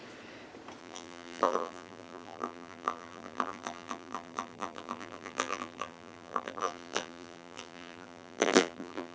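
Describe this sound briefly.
Fingers rubbing and pressing a pressure-sensitive vinyl decal onto a plastic RC truck chassis: faint scratching and rubbing with scattered small clicks and taps.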